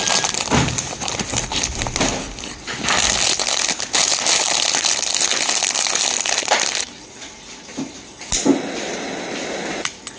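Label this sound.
plastic wrap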